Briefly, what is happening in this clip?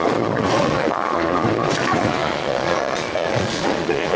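Bowling alley din: steady background chatter of many voices, broken by several sharp crashes and thuds of balls and pins on the lanes.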